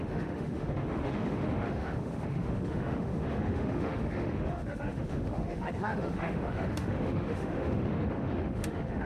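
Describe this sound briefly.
Steady wind buffeting the microphone, a dense low rumble throughout.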